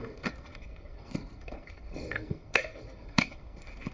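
Scattered small clicks and taps of parts being handled and fitted to the back cover of a home-built power supply case, with two sharper clicks around two and a half seconds in and a brief rustle near the end.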